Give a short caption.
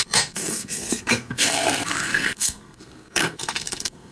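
Kitchen prep sounds in separate bursts: sharp clicks and taps, crinkling and tearing of plastic wrap on a tray of raw chicken, and spells of running or pouring liquid.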